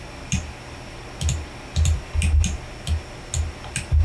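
Computer mouse clicking, about eight or nine irregular clicks, each with a faint thud on the desk.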